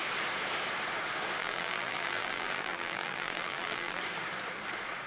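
Audience applauding: a steady wash of clapping that begins to die away near the end.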